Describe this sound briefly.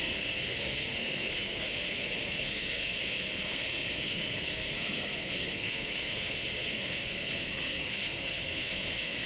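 Distant aircraft engine droning steadily, under a louder, constant high-pitched pulsing hiss.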